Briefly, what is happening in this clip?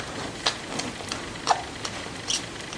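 Newborn puppies suckling at their mother's teats: faint, irregular wet smacking and clicking sounds.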